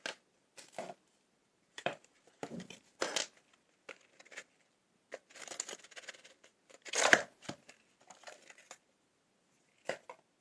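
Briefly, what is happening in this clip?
Cardboard box and paper packaging handled by hand: faint, irregular rustling, scraping and light taps.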